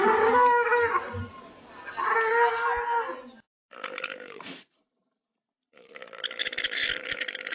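Animal calls: a run of pitched, wavering calls, then a short call about four seconds in, and a buzzy, rapidly pulsing call from about six seconds in.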